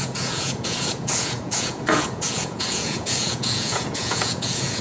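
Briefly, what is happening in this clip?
Aerosol spray can of black Plasti Dip rubber coating spraying in many short hissing bursts, one quick pass after another, as a light first coat goes onto a clear RC body shell.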